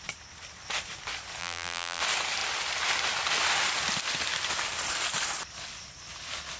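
Leafy branches and undergrowth rustling and brushing, a long loud stretch from about two seconds in that eases off after about five and a half seconds, with a few sharp twig snaps near the start and footsteps on dry leaf litter.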